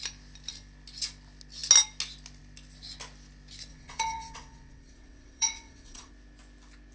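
A metal spoon clinking against a ceramic bowl during a meal. There are a series of short clinks, the loudest about two seconds in, and two later clinks that ring briefly.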